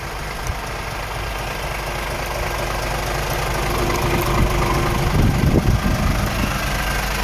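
Scania R450 truck's 13-litre straight-six diesel idling steadily, a low even hum that grows slowly louder.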